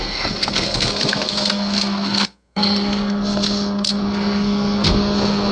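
Police body-camera recording played back: a steady low hum with irregular clicks and rustling from the camera being handled as the officer moves. The audio cuts out completely for a moment about two and a half seconds in.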